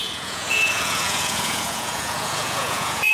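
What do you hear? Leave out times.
Road traffic running steadily.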